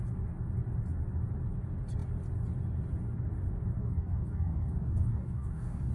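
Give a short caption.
Steady cabin noise of a car cruising at highway speed on a wet road: a low, even rumble of tyres and engine, with a few faint ticks scattered through it.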